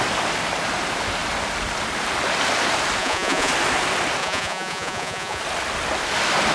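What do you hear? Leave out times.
Small sea waves washing onto a sandy beach.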